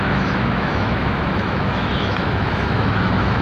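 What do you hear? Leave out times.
Steady traffic noise with the low, even hum of a motor vehicle engine running.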